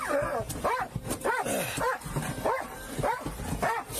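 A dog whining in a string of about seven cries, each rising then falling in pitch, roughly one every half second.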